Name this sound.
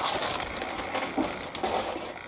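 plastic bag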